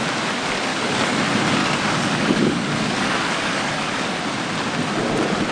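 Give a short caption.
Thunderstorm.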